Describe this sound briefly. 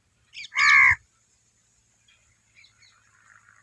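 Birds calling.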